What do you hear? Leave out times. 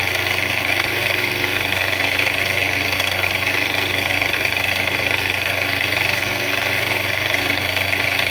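A big mixer running steadily, its motor giving an even, unchanging drone with several steady tones.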